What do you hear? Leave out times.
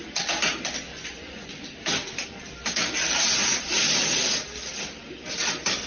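Clear plastic packaging wrap crinkling and rustling in irregular bursts as it is pulled off by hand.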